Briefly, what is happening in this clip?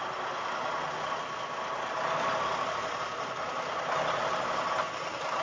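Volvo semi truck's diesel engine running steadily, getting louder as the truck pulls out of the garage bay. A few short hisses come in the latter part.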